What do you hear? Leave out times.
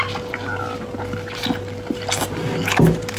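Close-miked chewing and lip-smacking of soft, fatty braised pork belly: irregular wet smacks and bites.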